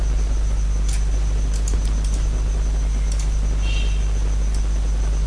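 Computer mouse button clicks: several light, scattered clicks, some in quick pairs, over a steady low electrical hum.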